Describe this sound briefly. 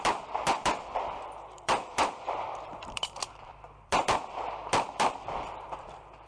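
Semi-automatic pistol fired in quick pairs of shots.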